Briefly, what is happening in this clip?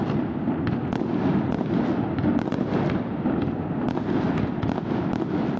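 Fireworks firing continuously: a dense, rapid run of sharp cracks and pops over a steady rushing noise.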